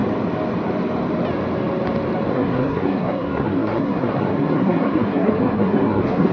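Vegetable pakoras frying in hot oil in a pan, a steady sizzling and bubbling, with a few faint clicks of metal tongs turning them.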